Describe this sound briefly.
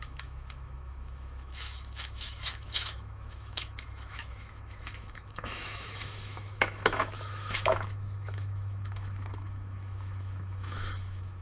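Scattered small clicks and short rustles over a steady low hum.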